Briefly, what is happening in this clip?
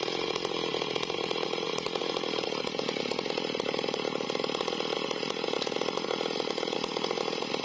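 Two-stroke chainsaw engine blipping its throttle up and down.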